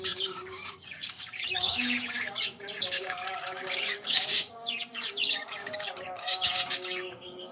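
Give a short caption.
Pet budgerigars chattering with rapid chirps and squawks.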